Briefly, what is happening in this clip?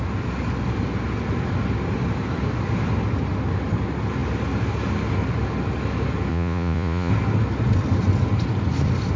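Car driving on a paved road, heard from inside: a steady low rumble of engine and tyres.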